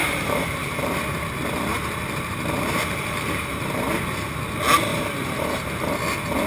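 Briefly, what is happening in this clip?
Several motocross bikes idling together, with riders blipping their throttles now and then in short sharp revs; the nearest engine is a Kawasaki KX125 two-stroke.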